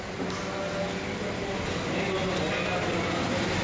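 Steady low mechanical hum with faint background voices.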